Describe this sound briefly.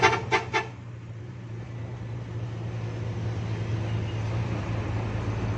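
Bus engine running steadily, heard from the driver's cab.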